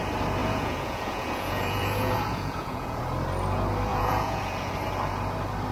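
Snowmobile engine running steadily under way. It eases off slightly about halfway through and picks up again.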